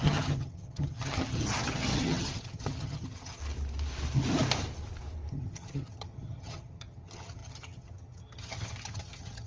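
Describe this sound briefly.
Old paper files and bound ledgers handled by hand: the string tie pulled, and dry paper and card covers rustling and crinkling in several bursts.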